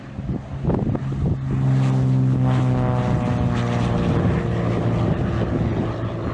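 Cirrus SR22T's turbocharged six-cylinder engine and propeller at full takeoff power as the plane rolls and lifts off past the listener. The steady engine tone swells about one and a half seconds in and its pitch falls slightly as it goes by. Gusts of wind hit the microphone early on.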